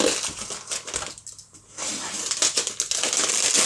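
Brown paper parcel wrapping and packing tape being torn and crinkled open by hand. There is a brief lull about halfway, and the crinkling is loudest near the end.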